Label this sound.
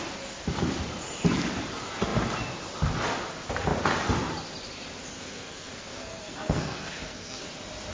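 footsteps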